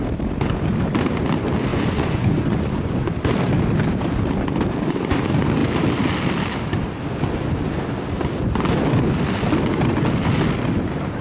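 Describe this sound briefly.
Aerial fireworks display: shells bursting one after another in a dense, continuous run of overlapping booms. At several points there are spells of crackling from glittering stars.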